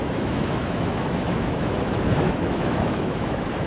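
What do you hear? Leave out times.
Surf breaking and washing, with wind buffeting the microphone.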